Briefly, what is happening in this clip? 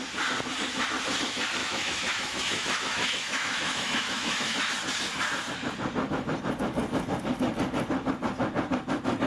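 Steam locomotive hauling a train up a grade, its exhaust beating fast and hard.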